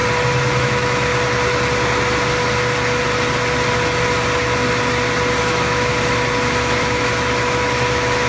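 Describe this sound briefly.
Steady machine hum with a constant high whine over a hiss, unchanging throughout, like a fan or other running shop equipment.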